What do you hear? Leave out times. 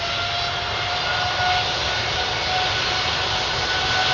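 Boeing jet airliner's engines spooling up.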